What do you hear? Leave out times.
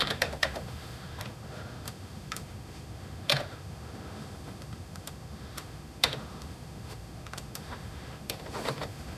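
Typing on a Dell computer keyboard.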